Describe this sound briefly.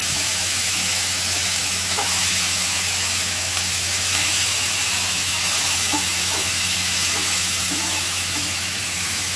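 Chopped tomatoes, curry leaves and dried red chillies sizzling in hot oil in a metal kadai while a metal spatula stirs them, with a few light scrapes of the spatula on the pan. A steady low hum runs underneath.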